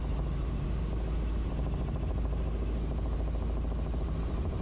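Helicopter running steadily and loudly: a continuous rotor and engine din, heaviest in the low end, with a fast, even pulsing of the blades.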